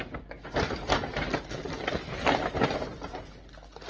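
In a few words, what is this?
bag rustling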